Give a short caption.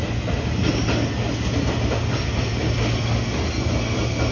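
Tobu 8000 series electric train heard from on board as it pulls away from a station, with a low steady hum throughout. There is a short hiss.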